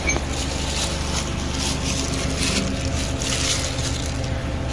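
A vehicle engine idling steadily, with a few light rustles of a plastic bag over it.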